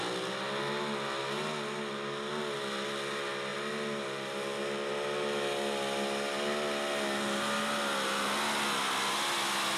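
Mini modified pulling tractor's engine running hard at high revs under load, its pitch wavering up and down as the tractor pulls down the track.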